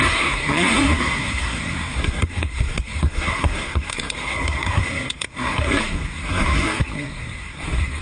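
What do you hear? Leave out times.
Motocross bike engine heard from the rider's helmet, its pitch rising and dropping again and again as it is revved hard along a dirt track. Wind rushes over the microphone, with repeated knocks from the bumps.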